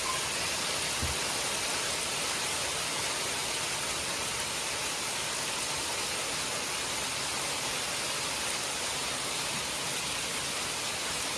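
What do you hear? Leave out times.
Hail and heavy rain falling on a corrugated metal patio roof and the yard around it: a dense, steady hiss of countless small impacts that does not let up.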